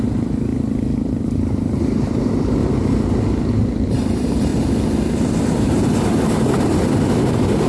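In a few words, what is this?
surf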